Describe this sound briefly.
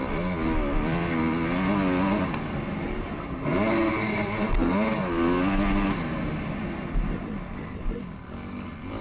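Honda CRF250R's single-cylinder four-stroke engine revving hard, the pitch climbing under throttle and dropping as it is rolled off, again and again through the gears on a motocross track. A few sharp knocks cut in here and there.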